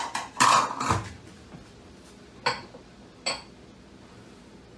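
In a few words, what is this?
dishes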